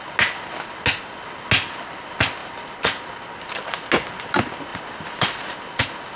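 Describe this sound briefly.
Sharp wooden clicks and knocks at irregular intervals as sticks are laid and fitted together into a trap frame.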